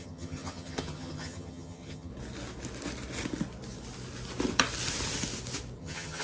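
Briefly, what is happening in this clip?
Unboxing handling noise: a cardboard box and a cloth drawstring bag rustling, scraping and knocking as a helmet is lifted out.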